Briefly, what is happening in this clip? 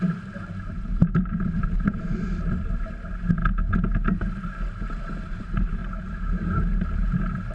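Wind buffeting the microphone and water rushing along the hulls of a trimaran under sail, with a steady high hum underneath.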